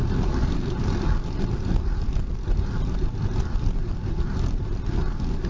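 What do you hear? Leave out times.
Steady low rumble of wind and road noise on a bicycle-mounted camera's microphone during a slow, steep climb.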